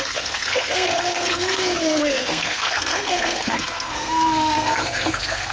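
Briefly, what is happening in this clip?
Steady trickle of running water.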